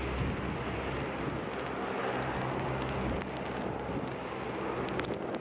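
DHC-8 (Dash 8) turboprop's engines and propellers running at taxi power, a low drone over a steady rushing noise. The drone fades about three and a half seconds in as the plane swings around.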